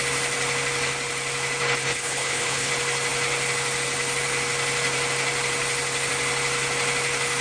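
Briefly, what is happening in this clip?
Gravity-feed spray gun with a 1.8 mm tip spraying high-build primer: a steady hiss of compressed air, over a steady hum.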